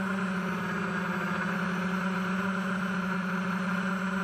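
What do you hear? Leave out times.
Small FPV quadcopter's electric motors and propellers buzzing steadily, a constant-pitched hum heard close up from the GoPro mounted on the drone itself.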